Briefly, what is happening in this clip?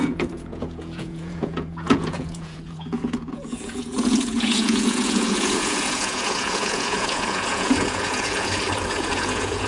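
Knocks and clatter as a plastic bucket is handled and set down on a wooden deck.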